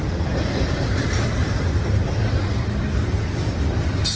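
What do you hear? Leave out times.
Double-stack intermodal freight train rolling past close by: a steady heavy rumble of wheels on rail.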